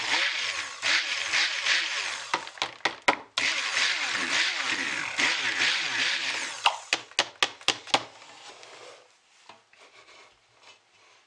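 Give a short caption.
Hamilton Beach stick blender blending thin cold-process soap batter in plastic pitchers to thicken it before pouring.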